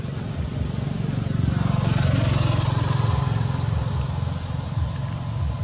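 A motor vehicle passing by, growing louder to a peak about two seconds in and then fading away.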